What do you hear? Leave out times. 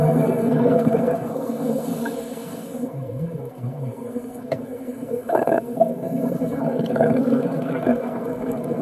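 Muffled underwater sound of scuba divers breathing through their regulators.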